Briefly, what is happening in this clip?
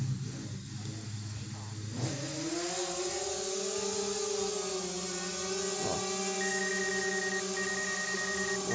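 DJI Spark quadcopter's motors spinning up and lifting it off: a low hum with propeller hiss.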